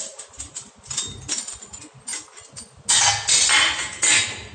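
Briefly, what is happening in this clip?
Stainless-steel idli plates clinking and scraping on a granite counter as they are handled and set down, with small clicks throughout.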